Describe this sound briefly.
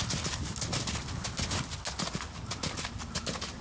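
Horse cantering on a dirt arena.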